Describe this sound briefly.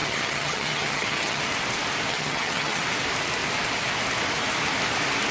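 Heavy rain pouring down steadily, with runoff streaming off the edge of a corrugated sheet roof.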